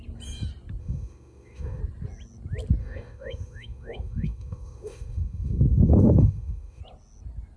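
A dog barking far off, on and off, with a bird giving a quick series of short rising chirps in the middle. A louder low thump or rumble comes about six seconds in.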